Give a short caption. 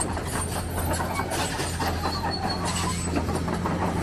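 Heavy diesel machinery running steadily: a constant low engine hum with a continuous metallic clatter and rattling over it.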